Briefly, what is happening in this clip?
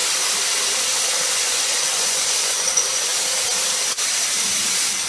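Steady machinery noise of a beer bottling line.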